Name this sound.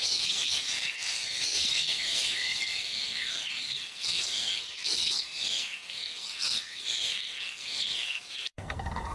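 bird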